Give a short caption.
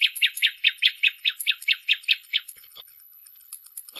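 Common nightingale singing: three long, loud phrases of fast repeated notes, with shorter notes and pauses between them.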